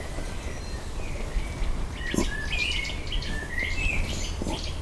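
Songbirds chirping, a run of quick rising and falling calls through the middle, over a low steady outdoor rumble, with a couple of faint taps.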